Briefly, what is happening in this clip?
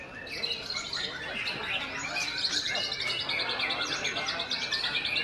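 Many caged white-rumped shamas (murai batu) singing at once: a dense, unbroken chorus of rapid trills and whistles.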